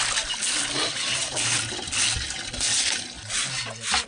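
Water being poured and splashed in irregular gushes, washing down a scraped pig carcass.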